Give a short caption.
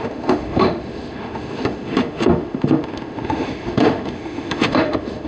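AquaRay tile LED light being slid onto the aluminium MountaRay rails: irregular faint clicks and knocks with light scraping as the light's fitting catches and rubs along the rail channel.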